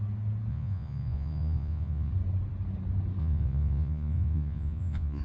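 Engine running at a steady low hum, as from a vehicle idling or moving slowly nearby. Near the end there is a single sharp click.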